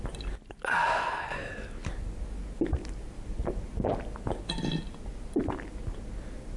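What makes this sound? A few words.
water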